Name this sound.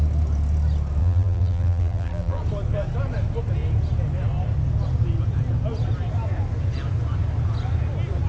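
car traffic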